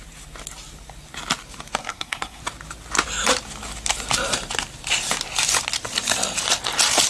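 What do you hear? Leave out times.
Clear plastic box packaging crinkling and clicking as hands work it open.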